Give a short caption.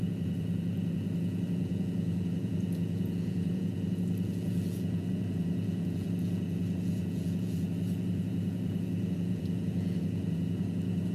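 Electric potter's wheel motor running at a steady speed: a constant low hum that does not change.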